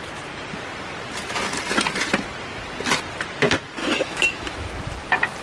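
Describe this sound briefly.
Scattered sharp clicks, knocks and light clinks, with rustling in between, as camp-kitchen items are handled: packaged food lifted out of a portable cooler, and an aluminium moka pot taken apart.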